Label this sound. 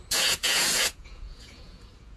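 airbrush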